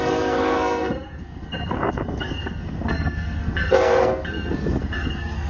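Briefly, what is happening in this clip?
Union Pacific locomotive air horn sounding the grade-crossing signal.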